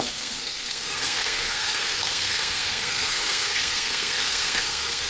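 Wet, freshly washed baby portobello mushrooms sizzling in hot salted olive oil in a pot as they are dropped in by hand. The hiss grows a little stronger about half a second in, with a few light knocks.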